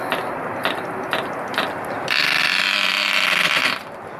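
Hand-held ED Baby 0.46 cc model diesel engine being flicked over by its propeller. Four sharp clicks come about half a second apart. About two and a half seconds in it fires and runs briefly for about a second and a half, then stops abruptly, and one more flick click follows near the end.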